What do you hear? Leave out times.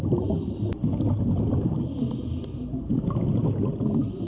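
Scuba breathing heard underwater through a regulator: a continuous low bubbling rumble of exhaled air.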